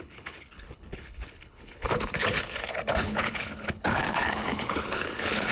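Mountain unicycle tyre crunching and clicking over a rocky stone trail, starting about one and a half seconds in and getting louder as it rolls closer, then cutting off suddenly near the end.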